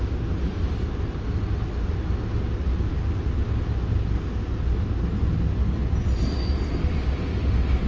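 Running noise inside a moving REM electric light-metro car: a steady low rumble, with a brief faint high tone about six seconds in.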